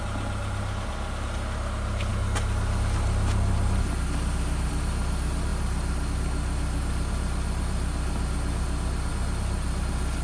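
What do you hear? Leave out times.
2009 Subaru Outback 2.5i's EJ25 flat-four running at a steady idle at the exhaust, shortly after a cold start.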